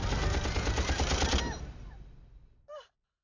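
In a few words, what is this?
machine gun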